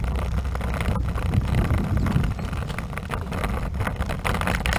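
Wind rushing over the microphone of a camera on a moving road bike, with a steady low rumble of tyres on asphalt and scattered small clicks and rattles.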